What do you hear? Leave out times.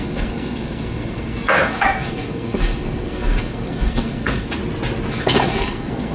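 Kitchen clatter of pots, pans and cooking utensils: scattered knocks and clanks.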